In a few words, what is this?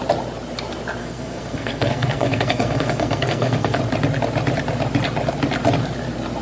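stick blender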